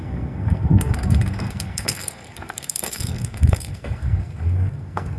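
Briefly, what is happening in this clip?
Walking noise: irregular low thumps and rustle from footsteps and a handheld camera moving.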